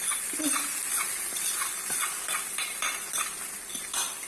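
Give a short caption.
Hot ghee with fried cashews and raisins sizzling on top of payasam in a steel bowl: a fading hiss with scattered sharp pops and crackles.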